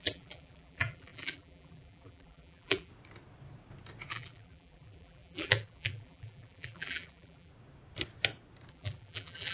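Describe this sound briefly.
Small magnetic balls clicking sharply as they snap onto one another, one at a time, in an irregular run of clicks.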